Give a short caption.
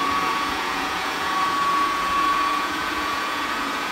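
Ecovacs Deebot M88 robot vacuum running as it drives across a tiled floor: a steady whir with a high motor whine that swells and fades slightly.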